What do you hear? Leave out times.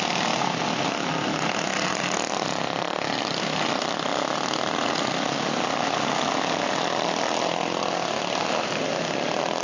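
Several racing lawnmower engines running flat out together on a dirt track, a loud, steady overlapping drone that stays level throughout.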